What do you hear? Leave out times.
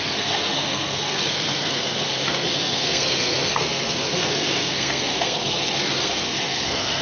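Philips PowerCyclone FC9350 bagless canister vacuum cleaner running at an even level while its floor nozzle is pushed over tiles: a steady rush of air over a low motor hum, with a few faint clicks.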